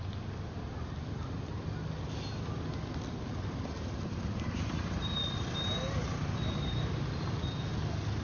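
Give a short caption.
Coach bus engine running at low speed as it pulls slowly past, with several short hisses of air from its brakes.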